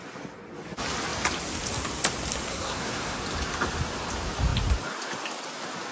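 Light rain and gusting wind from a hurricane's early bands, coming in abruptly about a second in as the door opens outside. Steady rain hiss carries scattered sharp drip ticks, and a low wind rumble swells just before five seconds.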